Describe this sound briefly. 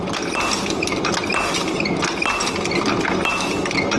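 Air-assist treadle hammer repeatedly striking a hot copper-nickel mokume gane billet of forge-welded quarters on an anvil.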